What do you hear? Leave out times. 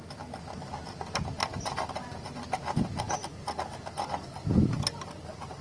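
Small scratching and clicking from work on the solder side of a circuit board: tweezer tips picking at the switch's solder joints.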